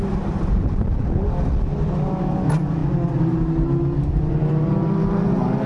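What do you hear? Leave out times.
Honda NSX's V6 engine heard from inside the cabin under hard acceleration on track, its pitch climbing and dropping several times as it revs through the gears.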